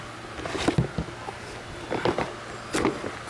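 Cardboard sleeve being slid off a hard plastic tool carry case, with scattered knocks and scrapes as the case is handled.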